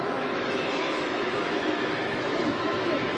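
Steady background din of a busy indoor public space, with faint voices in the distance.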